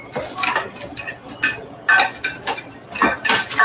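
Cooked red potato pieces tipped and scraped out of a glass baking dish with a utensil, dropping into a foil-lined pan: a string of irregular clicks and knocks that grows busier and louder near the end.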